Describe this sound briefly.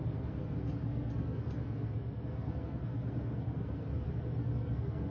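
Electric heat gun blowing steadily, a hum with an airy hiss, as it shrinks heat-shrink tubing over a soldered wire splice.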